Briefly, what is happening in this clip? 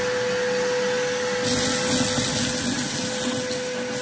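Stanley shop vac running with a steady whine, sucking creosote chunks and flakes out of a wood stove's pipe collar, with a rattling rush as debris goes up the hose.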